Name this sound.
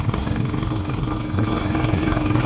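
tractor engine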